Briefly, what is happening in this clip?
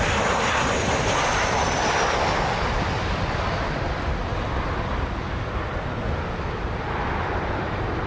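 Southwest Airlines Boeing 737 landing.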